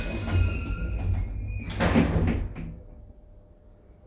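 Automatic sliding doors of a WDE elevator car closing. There is a rumble, and the loudest noise comes about two seconds in as the doors shut; after that it goes much quieter, with a faint knock near the end.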